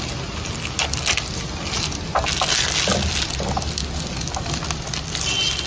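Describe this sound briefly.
Clear plastic wrap crinkling and crackling as it is peeled and torn off a new skateboard, in scattered crackles with a few sharper snaps, over a low steady hum.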